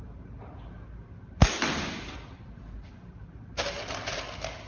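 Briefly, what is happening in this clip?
A flat-band slingshot fires a marble.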